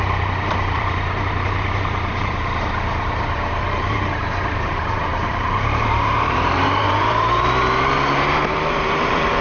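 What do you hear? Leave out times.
Yamaha MT-09's three-cylinder engine running at a steady pitch.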